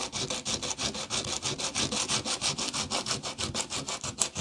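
Small hardwood bow former sanded by hand on a sandpaper-covered block: quick, short, regular rasping strokes, several a second, as the part is worn down to shape.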